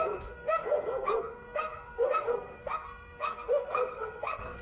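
Small dog, a poodle, yapping and barking over and over in quick clusters of short calls, a sign of an agitated dog.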